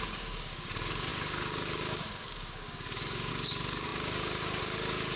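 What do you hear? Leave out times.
Go-kart engine heard from on board during a racing lap, revving up on the straights and dropping off each time the throttle is lifted for a corner, several times over.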